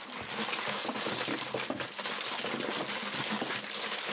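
Dozens of wrapped candy bars and foil blind bags pouring out of a plastic pumpkin pail onto a table: a continuous crinkle and rustle of plastic and foil wrappers, with many small clicks as the packages tumble and land.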